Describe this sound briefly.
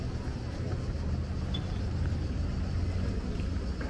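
Outdoor ambience of a steady low engine hum, with faint voices of people walking past and a few light ticks.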